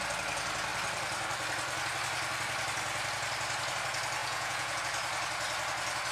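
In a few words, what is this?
motorcycle engine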